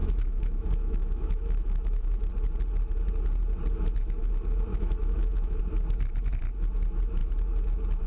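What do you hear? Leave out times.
Steady low wind rumble on a handlebar-mounted action camera's microphone as a road bicycle rides at speed, with road noise and a few brief knocks.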